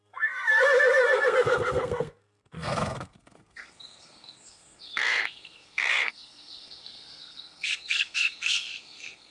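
A Somali wild ass braying, one long call with a wavering pitch and a shorter rough call after it. Then a bald eagle calling: two sharp high cries about a second apart and, near the end, a quick run of high chattering notes.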